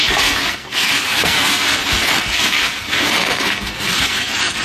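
A thin plastic bag crinkling and rustling in irregular surges as it is shaken open and fitted over the rim of a plastic rubbish bin.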